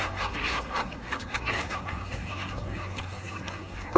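Wooden spatula stirring a thick, milky agar jelly mixture in a non-stick pot, scraping and rubbing against the pot in irregular strokes, over a steady low hum.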